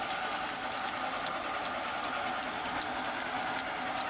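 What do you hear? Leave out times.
Water gushing from the antique centrifugal pump's discharge hose and splashing into a galvanized stock tank, with a machine running steadily beneath.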